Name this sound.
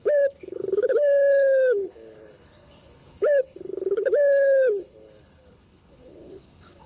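dove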